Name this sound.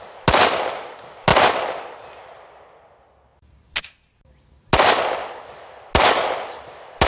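pistol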